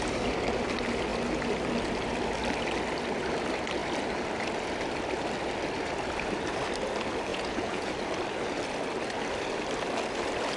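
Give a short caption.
Shallow rocky creek running steadily over stones, with the sloshing of a plastic gold pan being shaken and dipped in the water.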